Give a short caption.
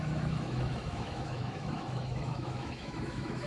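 Onion masala sizzling and bubbling in hot oil in an aluminium pot, a steady frying hiss.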